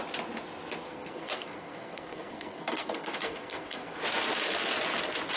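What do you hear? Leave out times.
Masking paper rustling and crinkling and masking tape being peeled off a freshly spray-painted wing surface: a run of small clicks and crackles, with two longer, louder stretches of rustling.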